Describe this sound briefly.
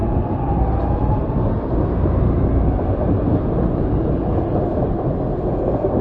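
SEPTA Market–Frankford Line M-4 subway train pulling away from the platform.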